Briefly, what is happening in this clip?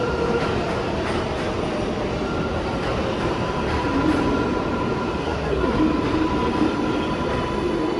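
New York City subway train running through the station.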